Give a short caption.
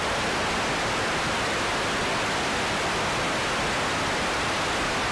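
A steady broadcast test tone.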